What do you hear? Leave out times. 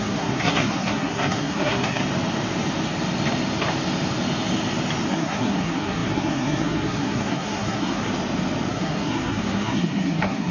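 JCB 3DX backhoe loader's diesel engine running steadily under load while the hydraulic backhoe digs into soil.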